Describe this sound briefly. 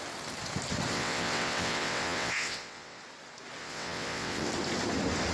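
Heavy thunderstorm downpour: dense rain pouring steadily, with a few short sharp cracks.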